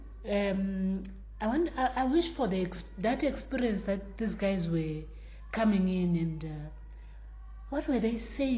Amakhosi Cultural Centre, Makokoba, Bulawayo, Zimbabwe - this side and that side…
… Thembi continues pinpointing how she wants to re-stage and bring to life the inter-cultural clashes and fusions which the production portraits….
Thembi Ngwabi was trained as an actress at Amakhosi and performed as bass guitarist with the all-women band “Amakhosigasi”, she’s training young people as the leader of the Amakhosi Performing Arts Academy APAA.
The complete interview with Thembi Ngwabi is archived at: